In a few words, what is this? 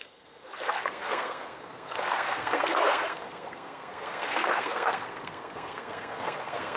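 paddle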